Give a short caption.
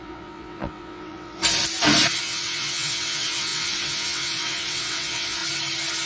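Compressed-air spray gun in a parts-washing cabinet hissing steadily as it blasts cleaning fluid onto a part.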